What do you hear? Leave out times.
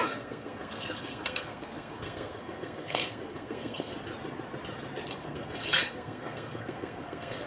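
A metal spoon scraping and clinking against steel cookware as chopped fried nuts are moved and stirred.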